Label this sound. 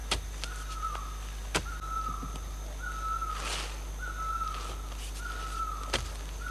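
bird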